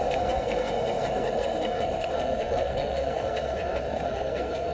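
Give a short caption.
Small model Dolbeer steam donkey's engine and winch running steadily with a fast, even mechanical clatter.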